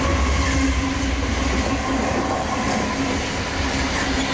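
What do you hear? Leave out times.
A light-engine convoy of five diesel freight locomotives, four Class 66s and a Class 70 coupled together, passing.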